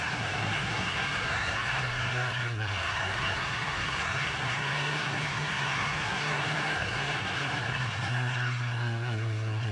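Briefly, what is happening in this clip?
Micro sprint car's motorcycle engine heard from the cockpit, running at high revs.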